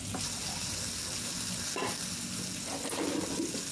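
Small boiled potatoes frying in butter in a pan, a steady sizzle. A few sharp knocks and clinks of utensils and dishes break through about two seconds in and several more times near the end.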